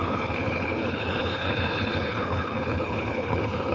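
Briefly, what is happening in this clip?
Model freight train running along its track, heard from a car riding on it.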